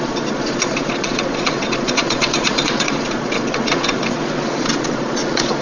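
Light, irregular clicks and ticks as a feeler gauge and straightedge are handled against the bearing's outer ring and the gearbox flange face while the bearing protrusion is measured. The clicks are thickest around the middle and sit over a steady low hum.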